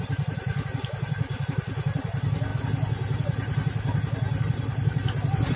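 Small stationary engine at a tube well runs steadily with an even low pulse. About five seconds in, the rush and splash of water gushing up out of the well casing joins it.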